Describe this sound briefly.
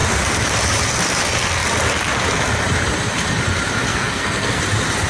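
Model railway trains running past on the layout: a steady rumble of wheels on the rails with a low motor hum.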